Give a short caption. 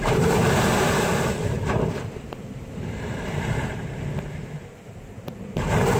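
Sea waves washing into a rocky gully.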